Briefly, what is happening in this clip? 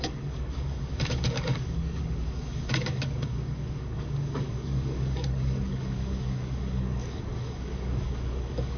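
Restaurant room noise: a steady low hum with scattered clinks and knocks of tableware and metal platters.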